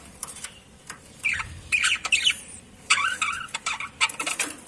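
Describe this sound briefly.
Budgerigars calling with short, sharp chirps.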